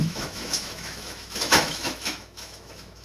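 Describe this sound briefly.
A large cardboard shipping box being handled and opened.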